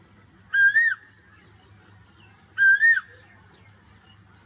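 A short whistled call that rises and then drops in pitch, repeated three times about two seconds apart, over a faint steady hum.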